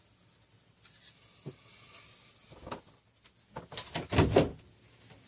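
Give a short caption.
Clicks, knocks and light clatter of tools and small parts being handled and set down on a tabletop, with a soldering iron and a spool of solder placed on the bench.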